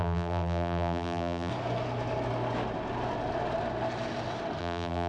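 Electric garage door opener running steadily, raising the sectional garage door on its tracks after the closing door has been tripped into reversing by the safety mechanism.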